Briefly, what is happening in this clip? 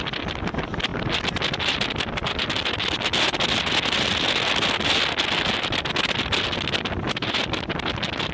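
Heavy wind buffeting the microphone over the steady running of a BTR-80 armored personnel carrier's V8 diesel engine as it drives along.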